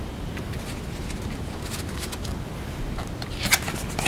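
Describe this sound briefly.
Tarot cards being flipped through by hand, one card at a time.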